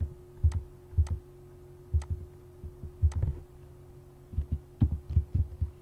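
Computer mouse and keyboard clicks: separate clicks every half second or so, then a quicker run of keystrokes near the end, over a faint steady hum.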